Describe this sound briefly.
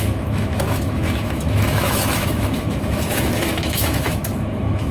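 Chopsticks stirring and tossing noodles in a ceramic bowl: scattered light clicks and scrapes against the bowl, over a steady low hum.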